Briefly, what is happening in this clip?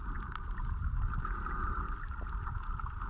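Muffled water noise heard through a camera held underwater: a steady low rumble with a constant hiss on top.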